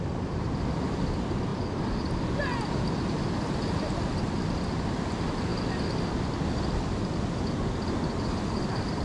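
Steady noise of wind and breaking ocean surf, strongest in the low rumble, with no clear separate events.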